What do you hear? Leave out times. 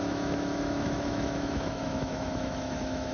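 Jet boat's stroked 454 big-block Chevy V8 running hard through open exhaust headers, holding a steady high rpm.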